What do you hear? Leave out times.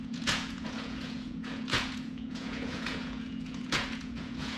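Plastic bags of soft-plastic fishing baits crinkling as they are pulled from a box.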